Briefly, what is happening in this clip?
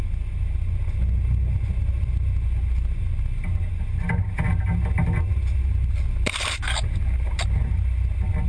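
Onboard sound of a radio-controlled crawler driving a rough forest trail.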